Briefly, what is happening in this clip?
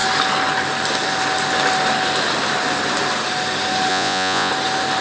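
Puris deep-frying in hot oil: a steady sizzle that eases off slowly, with a few light clicks and a thin steady tone underneath.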